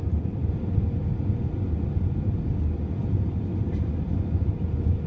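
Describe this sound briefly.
Cabin noise inside an Airbus A320 descending on approach: a steady rumble of its IAE V2500 engines and the airflow, with a steady hum-like tone running through it.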